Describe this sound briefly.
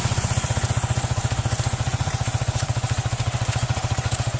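Small motorcycle engine running steadily at low speed, a constant low drone with no revving.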